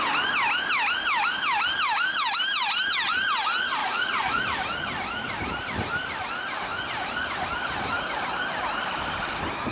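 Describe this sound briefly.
Emergency vehicle siren on a fast yelp.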